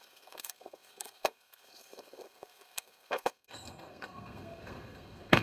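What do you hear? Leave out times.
Scattered light metallic clicks and clinks of hands handling the metal parts of a homemade coil-winding machine, around the drill chuck on its spindle.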